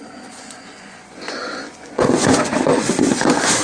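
Rustling and crinkling of packaging as items are handled inside an opened cardboard parcel box, starting about two seconds in as a dense run of crackles.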